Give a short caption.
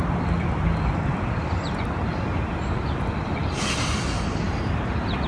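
A person breathing hard.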